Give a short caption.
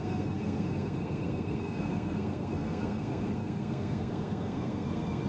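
Airliner engines heard from inside the cabin as the plane rolls along the ground after landing: a steady rumble with whining tones that slowly fall in pitch.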